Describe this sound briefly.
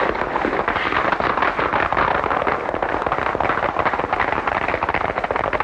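Hoofbeats of several horses galloping together: a dense, fast clatter.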